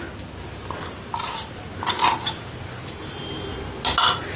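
Light scrapes and small taps of a spoon putting lumps of solid ghee into an empty kadai, with a sharper clatter of the spoon on the pan about four seconds in.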